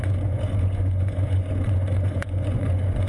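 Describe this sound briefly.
Steady, loud low rumble of wind and road vibration picked up by a seat-post-mounted action camera on a bicycle rolling along a paved trail, with a few faint knocks from bumps.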